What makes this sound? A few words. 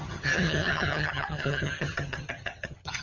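doorbell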